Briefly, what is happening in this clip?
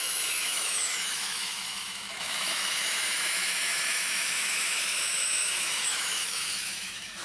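Electric drill with a 5/16-inch bit boring vent holes through the wall of a styrofoam cooler.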